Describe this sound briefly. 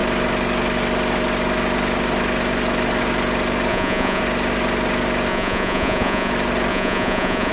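Steady, unchanging machine-like drone with hiss and a constant hum. It does not change as the streetcar approaches or at the cut, so it is noise in the recording or transfer rather than the streetcar itself.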